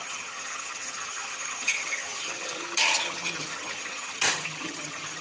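Eggs sizzling in hot oil in an aluminium kadai, a steady even hiss. Three sharp taps come through it, about one and a half, two and a half and four seconds in, the last two the loudest.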